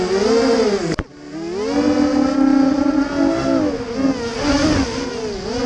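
FPV quadcopter's brushless motors whining as heard from the onboard camera, the pitch rising and falling with the throttle. The sound breaks off sharply a little over a second in and builds back up.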